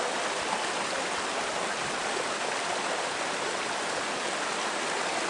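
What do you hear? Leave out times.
Mountain creek water rushing over rocks.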